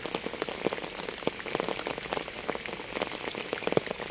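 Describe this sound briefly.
Steady rain falling on a surface: a dense, even patter of many small drops, with a few louder single drops here and there.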